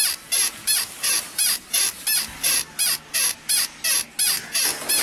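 A tipped-back wheelchair squeaks in a steady rhythm, about three short squeaks a second, each sliding in pitch. A low hum joins partway through.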